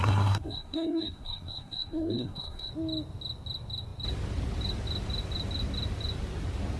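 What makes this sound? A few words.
cricket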